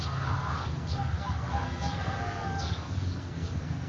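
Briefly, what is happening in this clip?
Birds calling faintly.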